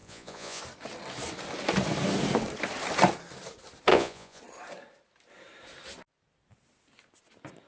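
Cardboard rustling and scraping as a shipping box is opened and its packing handled, with a couple of sharper knocks in the middle, fading out about four and a half seconds in.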